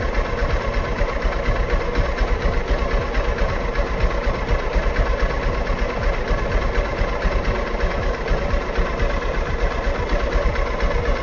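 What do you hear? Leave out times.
Single-cylinder, air-cooled, carburetted motorcycle engine idling steadily, running with its air suction valve disabled and the valve's pipes blocked.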